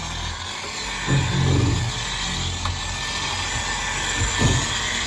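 Corded dual-action polisher running at a low speed setting, spreading wax over a boat's fiberglass gunwale. Its motor drone swells briefly about a second in and again near the end.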